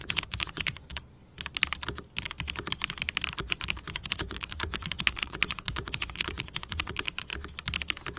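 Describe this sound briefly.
Rapid typing on a CM Storm QuickFire mechanical keyboard with a steel plate and lubed, retooled Cherry MX Black linear switches: a dense, continuous clatter of keystrokes.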